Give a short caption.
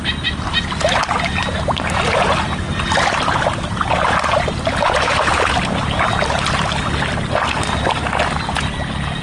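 Hands and bodies sloshing through shallow muddy water, with irregular splashes throughout as hands grope through the mud for fish, over a steady low hum.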